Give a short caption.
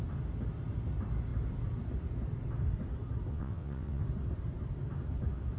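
Steady low rumble of a car driving at highway speed, tyre and engine noise heard from inside the cabin.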